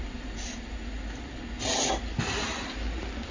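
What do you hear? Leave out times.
Small dog reverse sneezing.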